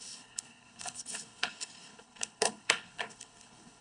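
Irregular sharp clicks and taps, about ten over four seconds, the loudest a little past the middle: a pen and a sheet of paper being handled on a desk.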